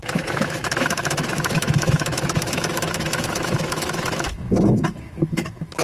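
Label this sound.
sewing machine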